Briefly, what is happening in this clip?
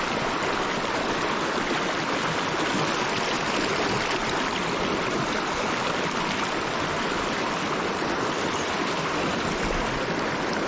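River water rushing over boulders through whitewater rapids close by, a steady loud rush with no change.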